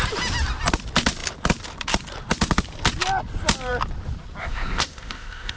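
Ragged volley of about a dozen shotgun blasts from several hunters shooting at incoming speckled-bellied (greater white-fronted) geese, packed into the first four seconds with one more about five seconds in. Geese are calling in between the shots.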